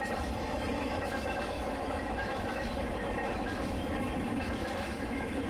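CN freight train's tank cars and intermodal container cars rolling past, a steady rumble and rattle of steel wheels on rail with a faint high-pitched ringing held over it.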